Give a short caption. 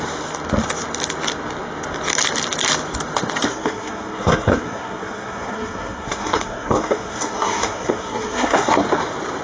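Packaging handled by hand: a plastic bubble-wrap bag crinkling and cardboard box flaps rustling, with scattered irregular clicks, taps and light knocks over a steady background hiss.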